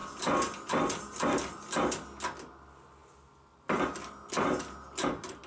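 Bottle jack on a hydraulic shop press being pumped by its handle, a ringing metallic clank with each stroke about twice a second. The strokes pause for about a second midway, then resume, as the wheel hub is pressed into the bearing's inner race.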